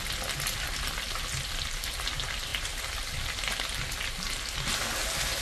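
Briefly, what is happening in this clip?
Rabbit pieces in masala sizzling as they fry in oil in a nonstick pan, stirred and scraped with a wooden spatula. The liquid has cooked off and the meat is dry-roasting.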